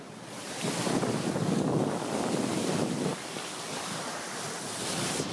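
Water rushing and splashing along the hull of a moving boat, with wind buffeting the microphone. The rush swells about a second in and eases a little after about three seconds.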